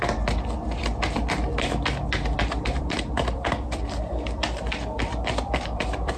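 A tarot deck shuffled by hand, its cards clicking against each other in an irregular run of light snaps, several a second.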